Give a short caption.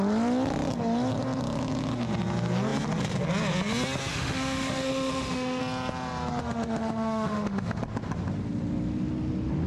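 Drift car's engine revving hard.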